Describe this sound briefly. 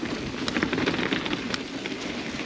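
Mountain bike riding downhill on a dirt and gravel trail: tyres crunching and crackling over the surface, with a steady stream of rattles, clicks and knocks from the bike over rough ground.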